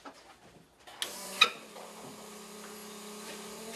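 Electric fuel pump of a 1977 Porsche 911 Turbo switching on with two sharp clicks about a second in, then running with a steady hum. It is pumping against a closed fuel return, building full-flow pressure.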